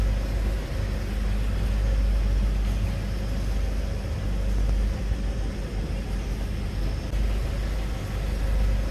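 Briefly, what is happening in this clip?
An Asian elephant trumpeting.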